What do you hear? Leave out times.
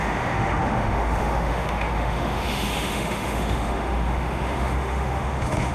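Steady low rumble of outdoor noise, like road traffic, with a few sharp clicks and knocks from BMX bikes riding the concrete ramps.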